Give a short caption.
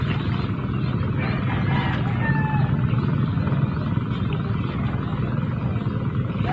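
Steady low rumble of wind buffeting the microphone.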